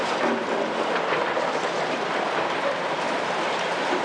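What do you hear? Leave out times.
Demolition excavators at work on a concrete building: a steady din of engines and hydraulics under a dense, continuous clatter and crunch of concrete rubble breaking and falling.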